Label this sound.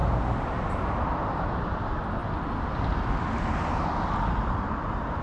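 road traffic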